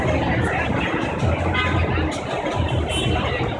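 Busy city street ambience: steady traffic rumble mixed with the chatter of passing pedestrians.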